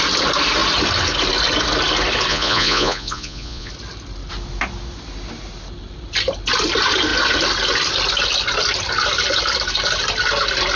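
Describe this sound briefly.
Water poured from a plastic bucket into a plastic Igloo cooler, filling it.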